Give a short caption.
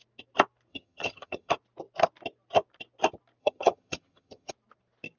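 A wick trimmer snipping the wooden wicks of candles in metal tins, one sharp click after another, with a couple of duller knocks.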